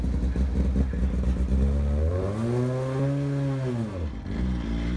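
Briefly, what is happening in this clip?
Formula 3 car's engine idling.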